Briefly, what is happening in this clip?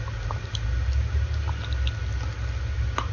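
Dog chewing a hard white chew stick.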